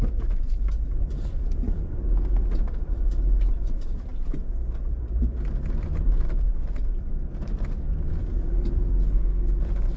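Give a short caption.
Off-road vehicle's engine pulling slowly up a rocky trail climb: a steady low rumble with the engine note rising and falling. Frequent small clicks and knocks run through it as the vehicle crawls over rock.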